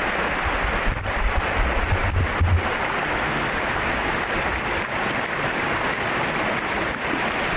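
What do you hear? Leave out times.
Steady rush of flowing stream water, with low rumbling gusts of wind on the microphone now and then.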